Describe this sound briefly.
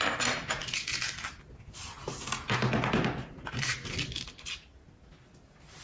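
Loose coloured sand sliding and spilling off a sand-painting board as the board is tipped to shed the excess. The gritty, crackling hiss comes in two spells.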